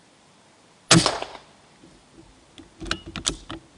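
A single air rifle shot about a second in: one sharp crack with a short ringing tail, the shot that drops the rat in the sights. About two seconds later comes a quick run of lighter clicks and knocks, one louder than the rest, over a faint steady hum.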